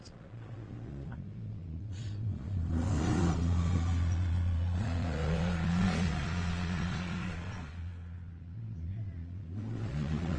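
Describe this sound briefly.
Honda Talon 1000R side-by-side's parallel-twin engine driving hard on dirt trails. The engine note climbs and drops over and over as the throttle is worked and it shifts, growing louder each time the machine comes close.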